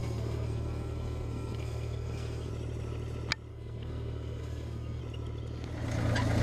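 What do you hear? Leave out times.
Fiat 540 Special tractor's four-cylinder diesel engine running steadily while pulling a rotary hay rake.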